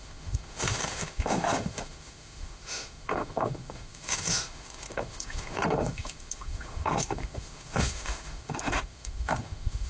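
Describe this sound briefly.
A net full of waterweed being hauled over the side of a wooden canoe: irregular knocks against the wooden hull mixed with splashing and sloshing water.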